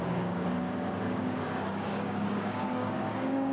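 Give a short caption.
Several high-performance sports and race cars lapping a circuit, their engines revving hard through the gears. The engine notes climb in pitch and drop back again and again, with more than one car heard at once.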